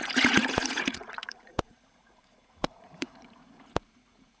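Water splashing and gurgling for about a second and a half, fading out, followed by a few sharp, isolated clicks.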